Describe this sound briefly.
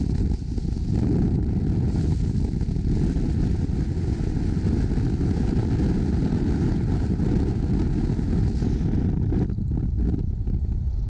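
Car engines and exhausts running loudly and steadily.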